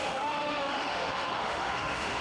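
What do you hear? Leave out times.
Badminton rackets striking a shuttlecock during a rally: repeated short, sharp pops at irregular intervals, with voices in a large sports hall around them.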